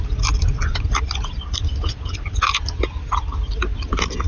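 People chewing and biting into fried quail, close to the microphone: wet, irregular smacks and small crunches, with a louder crunch about two and a half seconds in and another near the end.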